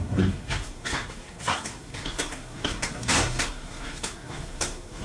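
Light, irregular clicks and knocks of kitchen dishes and cutlery being handled, with one louder knock about three seconds in.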